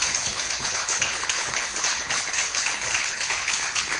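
An audience applauding: many people clapping at once, at a steady level.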